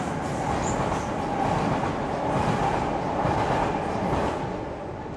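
Passenger train running along the track, a steady rumbling rail noise that fades over the last second or so as it draws away.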